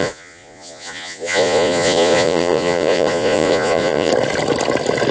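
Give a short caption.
Water pouring from a lever-handled drinking-water hydrant spout onto wet gravel and a puddle.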